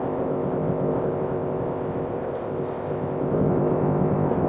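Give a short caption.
Deep rumble of the Cumbre Vieja volcano erupting.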